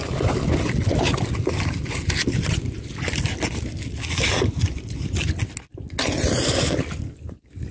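Crinkling and rustling of a cigarette pack being handled and opened close to the microphone, a run of small irregular crackles.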